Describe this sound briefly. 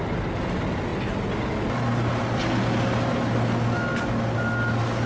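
Heavy cane-handling machinery and trucks running steadily in a sugar mill's cane yard.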